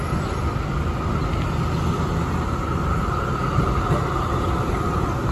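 Steady street traffic noise: cars driving past and an A2-class tram rolling by on its tracks, an even rumble throughout.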